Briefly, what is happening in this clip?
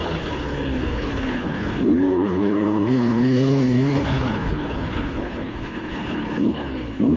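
Dirt bike engine ridden hard on a trail, its revs rising and falling with the throttle.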